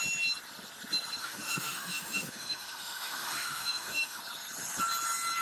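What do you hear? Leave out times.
CNC router spindle running with a high whine while its V-bit cuts a floral relief into a wooden board, with the rough crackle of the bit in the wood.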